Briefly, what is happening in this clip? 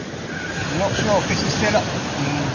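Steady surf and wind noise on an open beach.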